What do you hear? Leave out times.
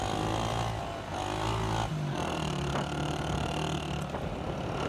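Motorcycle engine running as the bike is ridden over desert sand.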